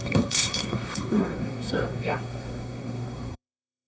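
A sharp plastic click as the cap comes off a can of Atmosphere Aerosol haze spray, followed by a few lighter clicks and knocks within the first second. The sound then cuts off abruptly shortly before the end.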